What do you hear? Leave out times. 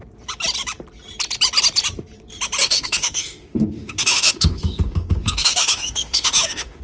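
Green-cheeked conure chicks giving harsh, hissing begging calls in rapid repeated bursts while being hand-fed, with a few faint low thumps in the background.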